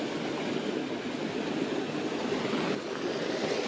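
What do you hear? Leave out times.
Mountain stream running over rocks and a small cascade: a steady rush of water.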